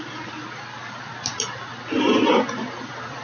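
Computer mouse clicks, quiet and sharp: a quick pair about one and a half seconds in and another pair near the end, with a fainter, softer sound between them.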